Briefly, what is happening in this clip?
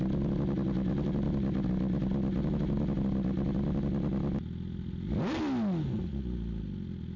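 2020 BMW S 1000 RR M's inline-four engine revved in neutral.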